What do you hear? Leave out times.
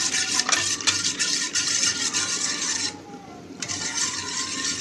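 Gram flour and curd batter being beaten in a steel pot, the utensil scraping and clicking against the metal.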